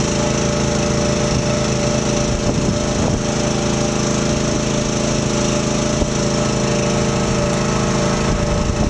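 Small gasoline engine of an AmeriQuip Eagle 40H towable boom lift running steadily, driving the hydraulics while the upper boom is lowered.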